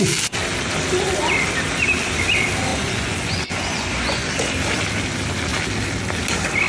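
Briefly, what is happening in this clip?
Chicken pieces sizzling as they fry in a metal pan over a wood fire, with a metal spatula stirring and scraping now and then. The level of the sizzle changes abruptly several times, and birds chirp briefly now and then.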